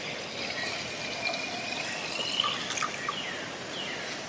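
Water being poured from a glass jar into a glass mason jar of liquid: a steady trickle with a faint tone rising in pitch.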